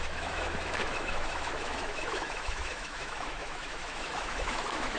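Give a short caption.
Gentle sea water lapping and trickling against a stony shoreline.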